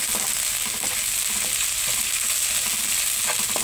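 Chili paste with chopped garlic, shallot and ginger sizzling in hot oil in a nonstick wok, with a steady hiss and repeated scrapes of a spatula stirring it through the pan.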